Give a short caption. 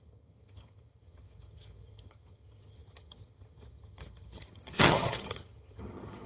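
A bag crinkling and rustling as a cat paws and noses at it.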